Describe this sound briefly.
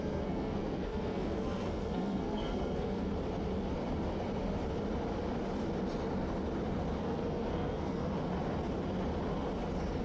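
Metro train heard from inside the car, running steadily at speed: a constant loud rumble of wheels on the rails with a steady hum.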